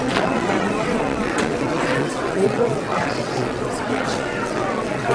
Indoor flea market at rush hour. Constant voice background noise. Close tapping sounds from people searching
Brocante en intérieur, très frequentée. Sons de voix continue. Bruit de personnes fouillant à proximité